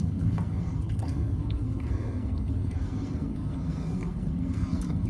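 Water trickling and dripping into a small backyard pond, with faint scattered drips over a low steady rumble.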